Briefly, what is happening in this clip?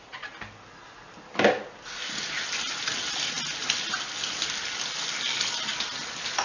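Kitchen tap running into a stainless steel sink, the stream splashing over leeks as they are rinsed by hand.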